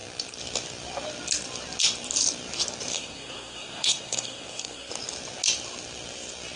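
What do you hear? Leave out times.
A person eating gol pitha, fried sweet dough balls, by hand close to the microphone: about fifteen sharp, irregular mouth smacks and chewing clicks.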